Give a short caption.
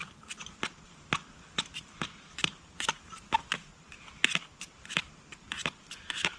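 Camp cookware being handled: light metal clicks and knocks.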